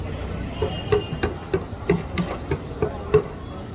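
Steel masher pounding a tomato-and-pea vegetable mash on a large flat iron griddle, a steady run of metal knocks about three a second, as the bhaji for pav bhaji is mashed.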